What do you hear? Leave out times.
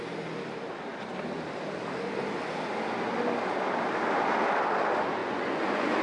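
Car and street traffic noise heard from a car-mounted microphone as the car pulls away from a traffic light.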